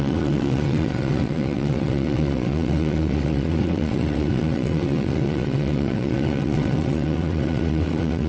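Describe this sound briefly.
Steady cabin noise of a Boeing 737 airliner climbing out after take-off: a low rumble of the engines and airflow, with a few faint steady whining tones over it.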